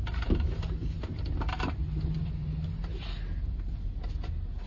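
Low engine and road rumble heard from inside a moving bus, with light rattles and clicks through it.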